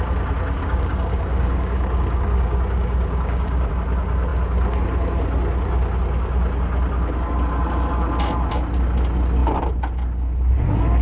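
Tractor engine running steadily while pulling a chisel plow. About three-quarters of the way through it dips briefly, then its note shifts and swells.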